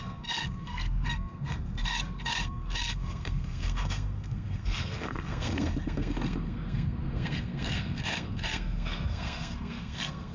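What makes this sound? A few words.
pointing tool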